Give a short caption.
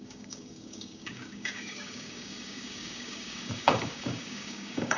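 An egg frying in butter in a cast iron skillet, a steady sizzle, with several short knocks and clinks of kitchen utensils.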